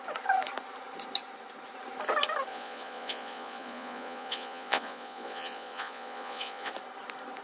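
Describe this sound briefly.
Scattered light clinks and taps of a serving spoon against ceramic bowls as curry is dished out.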